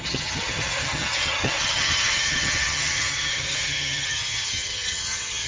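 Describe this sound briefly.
Angle grinder with an abrasive cutoff wheel cutting through a galvanized steel chain-link fence pipe: a loud, continuous grinding hiss over the steady whine of the motor, one long uninterrupted cut.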